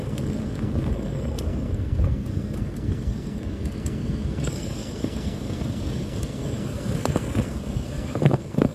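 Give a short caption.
Steady low rumble of wind buffeting a phone microphone, mixed with tyre noise from a mountain bike rolling over rough, patched asphalt, with scattered knocks and rattles from bumps in the road.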